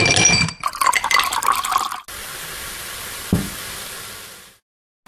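Carbonated energy drink poured into a glass, with clinking and splashing for about two seconds, then a steady fizzing hiss. One short low thump comes in the middle of the fizz.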